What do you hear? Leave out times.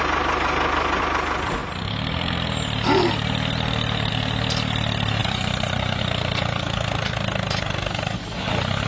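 Tractor engine running steadily.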